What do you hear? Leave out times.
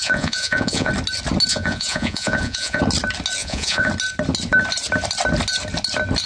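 A wooden pestle pounding and a metal spoon scraping and clinking in a mortar as a freshwater-mussel salad is pounded and mixed.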